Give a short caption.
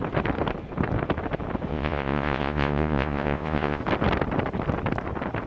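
Wind buffeting the microphone of a motorcycle riding along a gravel road, with the engine and tyres on loose gravel under the gusting noise.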